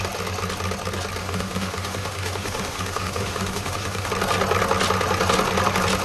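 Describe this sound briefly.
A treadle sewing machine being worked, its belt-driven wheel spinning a bicycle bottle dynamo.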